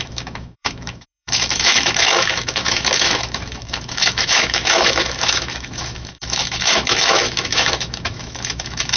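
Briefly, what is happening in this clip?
Foil trading-card packs (2022 Panini Optic football) being torn open and handled, with the cards flicked through between them.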